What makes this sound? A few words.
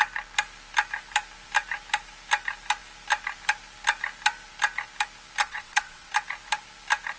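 clock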